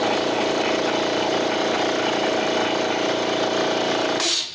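PowerStar PS-47L 2 HP direct-coupled piston air compressor running, its motor and pump making a loud, steady whine with a rattle and hiss. About four seconds in it is switched off and stops with a brief hiss of air.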